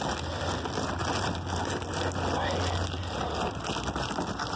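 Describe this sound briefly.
Plastic shrink wrap and cardboard packaging crinkling and tearing as it is cut with scissors and pulled apart, in irregular rustles with a few sharp clicks.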